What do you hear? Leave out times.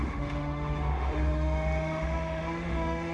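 Four-cylinder oval race car engine heard from the cockpit, running hard.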